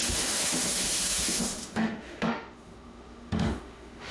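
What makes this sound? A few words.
faucet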